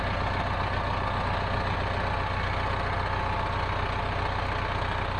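Kubota tractor's diesel engine idling steadily.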